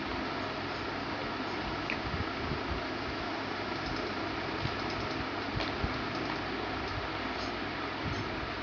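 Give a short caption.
Ceiling fan running with a steady whoosh, with light knocks and clicks from a phone being handled.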